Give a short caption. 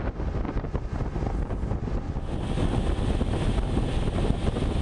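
Wind buffeting the camera microphone as an outboard-powered skiff runs at speed.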